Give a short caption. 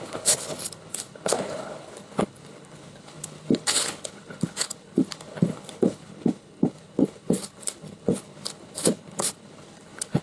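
Glue stick being worked over thin paper bird cutouts, with paper rustling and crinkling as the pieces are handled.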